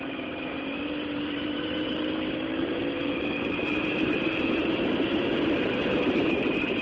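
Jawa Babetta 207.500 moped's small two-stroke engine accelerating, its pitch climbing steadily and growing louder through the first half, then holding at a higher speed.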